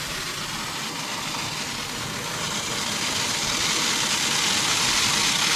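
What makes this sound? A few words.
water spray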